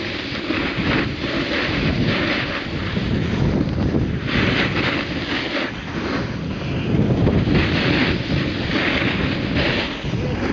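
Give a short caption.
Wind buffeting the microphone while moving fast downhill, mixed with edges scraping over packed snow.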